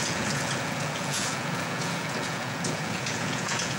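Steady hiss of indoor background noise with a few faint clicks and rustles scattered through it: the room tone of an internet café's booth corridor.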